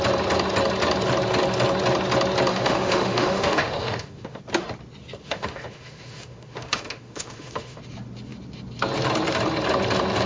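Electric sewing machine stitching through paper, running steadily, then stopping about four seconds in. After a pause of about five seconds with only a few light clicks, it starts stitching again.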